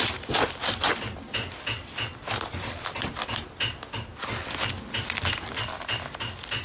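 Steel plate mitten gauntlets with mail cuffs being handled and flexed: irregular clicks and clinks of mail rings and plates, with light rustling. The sharpest clicks come in the first half.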